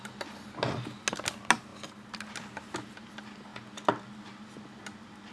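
Irregular light clicks and taps of small metal tools and parts being handled on a wooden workbench, with two louder clicks near the middle and about four seconds in.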